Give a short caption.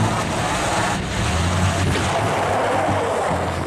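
Truck engines pulling hard under load as a pickup tows the stuck snowplow truck out of deep snow on a tow line, with tyres churning in the snow and some wind on the microphone.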